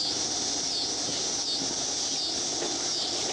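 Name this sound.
tractor parts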